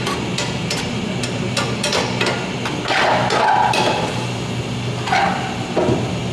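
A spoon stirring thick risotto in a stainless steel sauté pan: irregular scrapes and clicks of the spoon against the pan, a few of them ringing briefly.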